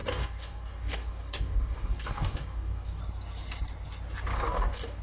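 Cardboard cereal box being handled and set into a plastic laundry basket: scattered light knocks and rustles, with a soft thump near the end, over a steady low hum.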